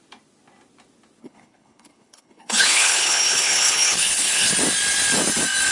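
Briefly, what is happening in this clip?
Makita DCS551Z 18 V cordless metal-cutting circular saw cutting 8 mm steel plate. A few light handling clicks come first.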